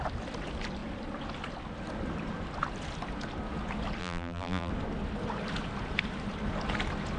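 Sea kayak under way: paddle strokes in the water, with many small irregular splashes and drips, over a steady low wash of wind and sea.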